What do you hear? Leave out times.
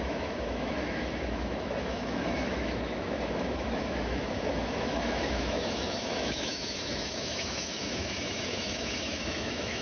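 Freight train of tank cars and covered hoppers rolling steadily past through a curve. A continuous rumble of steel wheels on rail runs with a thin high squeal from the wheels in the curve.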